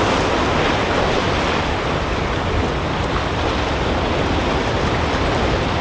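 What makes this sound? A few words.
ocean waves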